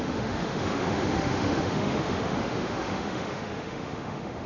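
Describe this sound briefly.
North Sea surf on a sandy beach.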